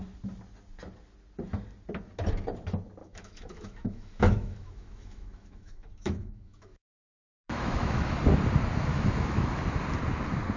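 Lift doors and cabin knocking and clicking, with a sharper knock about four seconds in. After a short dropout, a loud steady rushing noise takes over.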